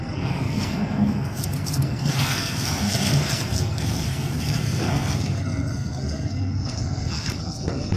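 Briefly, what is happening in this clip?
Bare hands mixing wet cement slurry in a metal basin: faint scraping and squelching.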